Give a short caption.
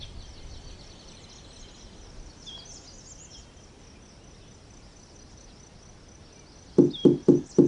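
Outdoor ambience of birds chirping and a steady high insect buzz.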